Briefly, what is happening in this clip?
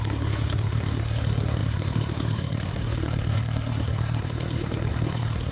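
Piston engine of a light single-engine airplane running at a steady, even speed, a loud deep drone that does not change.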